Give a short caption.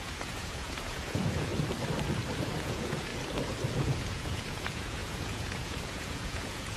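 Steady soft rain falling, with scattered drops ticking.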